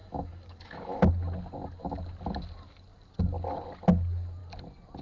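Canoe paddle knocking against the canoe's hull twice, each a sharp knock followed by a hollow low boom from the hull, with splashes and water sloshing from the paddle strokes in between.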